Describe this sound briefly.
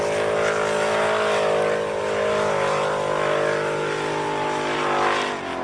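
Formula Offroad hill-climb buggy's engine at full throttle as the car claws up a steep sand slope.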